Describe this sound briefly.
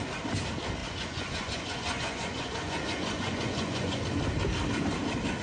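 ALCo WDM3D diesel locomotive's 16-cylinder engine chugging under power, with the wheels clattering over the rails.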